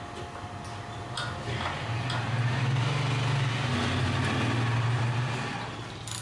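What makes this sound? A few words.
engine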